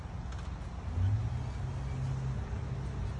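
Low, steady rumble of motor traffic, with an engine hum that comes in about a second in and holds.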